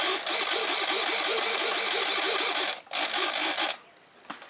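Small RC hobby servos driving the foam jet's control surfaces back and forth, making a rapid buzzing whir. It breaks briefly about three seconds in, resumes, then stops about a second later.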